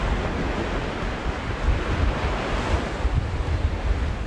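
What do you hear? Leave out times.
Wind noise on the microphone, coming in gusts, over the wash of surf breaking on a beach.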